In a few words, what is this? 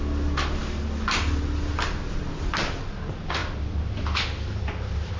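footsteps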